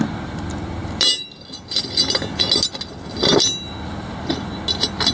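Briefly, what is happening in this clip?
Aluminium sheet brackets and small steel bolts, nuts and washers clinking and tapping as they are handled on a workbench. Scattered duller knocks come first.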